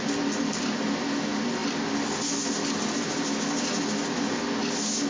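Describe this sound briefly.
Hands rubbing salt into a soft disc of fresh halloumi cheese on a plastic cutting board, a faint squishing and scraping.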